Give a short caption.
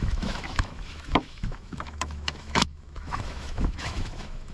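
Bags being loaded into the back of a car: a run of knocks, bumps and rattles over a low rumble.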